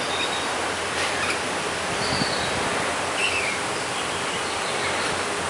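Steady outdoor background hiss with a few short, high bird chirps scattered through it, one every second or so.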